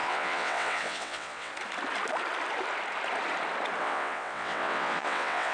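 Shallow sea water lapping gently at the shore: a steady soft wash with a few faint splashes.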